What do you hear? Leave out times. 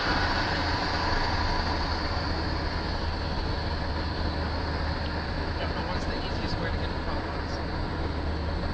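Steady road noise of a car driving along.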